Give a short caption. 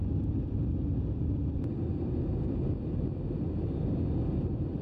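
Jet airliner engines and rushing air heard from a window seat inside the cabin: a loud, steady rumble through takeoff and climb.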